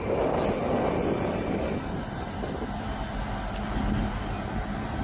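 Truck engine running steadily to drive the lorry-mounted hydraulic crane as it holds a boat in its slings, with a swell in level between about a half and two seconds in.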